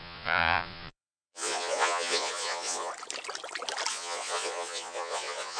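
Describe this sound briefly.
A string of different animal calls edited one after another, each cut off short with silent gaps between.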